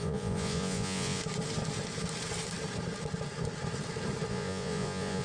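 World Class 'It's A Boy' firework fountain burning just after lighting. It gives a steady rushing hiss with many small pops and crackles, thickest in the first couple of seconds.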